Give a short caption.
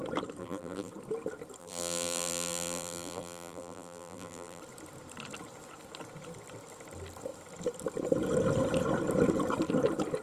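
A scuba diver breathing through a regulator, recorded underwater.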